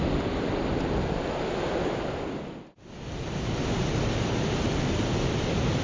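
Steady rush of water pouring over a low-head dam's spillway, mixed with wind on the microphone. The sound drops out for a moment about two and a half seconds in, then comes back the same.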